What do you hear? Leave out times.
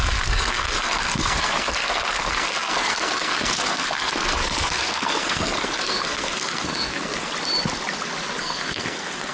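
Shallow stream trickling and splashing over stones.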